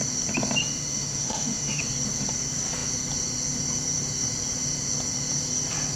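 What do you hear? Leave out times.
A steady high cricket trill with a low hum beneath it, broken by short, high peeps from Brahma chicks that come singly or in quick pairs a few times.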